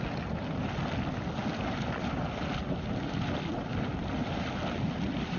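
Minute Geyser erupting: a steady splashing and hissing of hot water and steam from its vent, under a heavy rumble of wind on the microphone.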